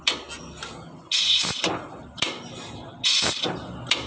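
Air hissing in short bursts, about five times, from a Fuso truck's air-assisted clutch booster as the clutch pedal is pressed and released, over a low steady hum.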